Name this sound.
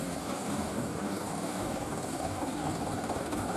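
truck engine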